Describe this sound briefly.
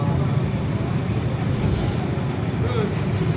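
Street noise: a steady rumble of road traffic with voices mixed in.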